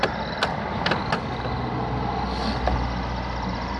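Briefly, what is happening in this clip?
Sharp plastic clicks and knocks from a Greenworks 60V cordless lawn mower being readied for bagging, its motor not running.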